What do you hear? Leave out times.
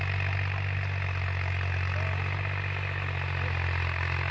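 Tractor engine running steadily under load as it pulls and drives a 10-foot Sonalika rotavator tilling a stubble field, a constant low drone with a grinding, noisy wash above it.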